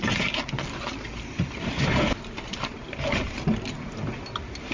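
Car keys jangling and shopping being handled and put into a car through the open door: rustling and a series of irregular knocks, the loudest about two seconds in.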